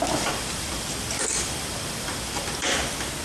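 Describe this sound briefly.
Scattered light clicks and ticks of a small screwdriver and tiny screws working against an RC helicopter frame.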